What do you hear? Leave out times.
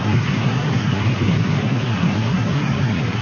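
Heavy traffic jam of motor scooters and cars: many small motorcycle engines idling and creeping forward close by, a steady low engine noise.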